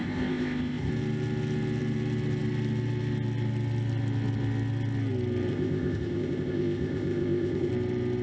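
Mercury 150 outboard motor pushing a Nitro Z7 bass boat at planing speed, heard close from atop the engine cowling: a steady engine drone over rushing wind and spray. Its pitch drops slightly about half a second in and again about halfway through.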